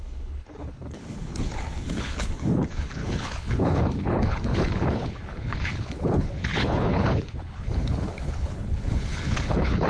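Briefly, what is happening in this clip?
Wind buffeting a skier's helmet- or chest-mounted GoPro microphone.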